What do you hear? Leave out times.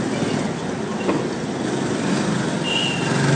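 Car driving through city traffic, heard from inside the cabin: a steady rumble of engine and road noise.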